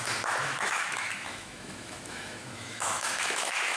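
Audience in a training hall: scattered claps and crowd noise, then applause breaking out suddenly about three seconds in, as the jiu-jitsu match result is given.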